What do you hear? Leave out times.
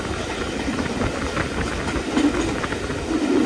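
Jacobite steam train's carriages running along the track: a steady rumble with the clickety-clack of the wheels over rail joints.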